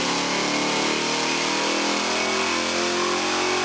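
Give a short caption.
Ford Maverick's 5.0 (302) V8 running on a chassis dyno during a dyno run.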